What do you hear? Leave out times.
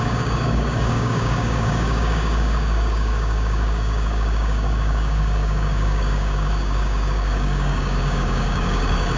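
Beechcraft Musketeer's piston engine running steadily at low power through landing and the rollout, heard from inside the cockpit. A rattling camera mount makes the audio rough.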